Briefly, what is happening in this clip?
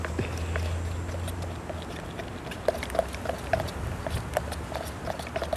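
Wooden stir stick scraping and tapping inside a plastic mixing cup as tinted resin is stirred: a run of faint, irregular small clicks.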